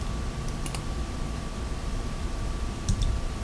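A few faint, scattered clicks of a computer mouse and keyboard as schematic labels are dragged and placed, over a faint steady whine.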